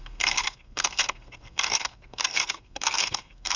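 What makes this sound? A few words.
wind-up key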